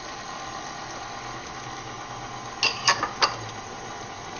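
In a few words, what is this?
stand mixer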